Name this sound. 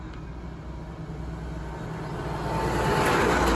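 road vehicle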